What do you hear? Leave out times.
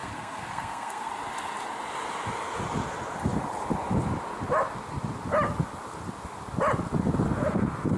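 A dog barking in short bursts.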